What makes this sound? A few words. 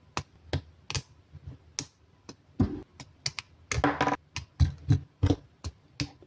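plastic model kit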